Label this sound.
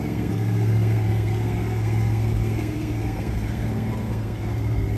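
truck engine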